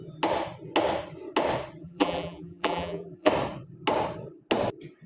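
Hammer striking a ball joint separator fork wedged into a truck's front suspension, eight heavy metal-on-metal blows about one every 0.6 seconds, each ringing briefly. The blows drive the fork in to pop the worn lower ball joint out of the steering knuckle.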